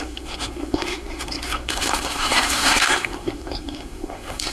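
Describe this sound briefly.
Close-miked chewing of a large sandwich, with soft wet mouth clicks throughout.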